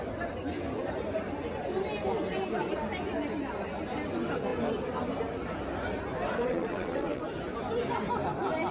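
Several people talking over one another in a steady babble of voices, with no single clear speaker.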